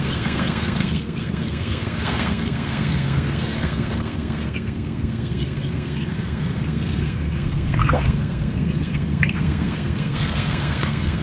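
Soft sloshing of feet wading through shallow, muddy marsh water over a low steady rumble, with a few faint bird chirps about seven and a half and nine and a half seconds in.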